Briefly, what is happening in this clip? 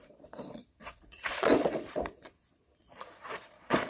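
Hollow clay bricks knocking and clinking as they are set one by one into a metal wheelbarrow.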